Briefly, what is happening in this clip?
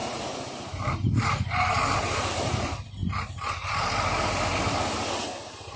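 Dump truck unloading sand: the diesel engine runs under a low rumble while the load slides off the raised tipper bed.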